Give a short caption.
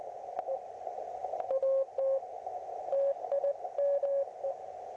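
Morse code (CW) from a Hendricks PFR-3A QRP transceiver's audio: keyed mid-pitched beeps in dots and dashes over a steady narrow band of receiver hiss. The beeps come at two slightly different pitches.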